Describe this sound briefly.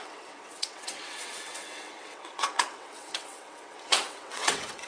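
Irregular metallic clicks, clinks and scrapes as a screwdriver works on the metal housing and wiring of a boiler's relay control.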